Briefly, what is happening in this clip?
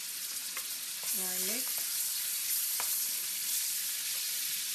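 Diced onions frying in a wok with a steady sizzle as a wooden spoon stirs them, with a few light knocks of the spoon against the pan.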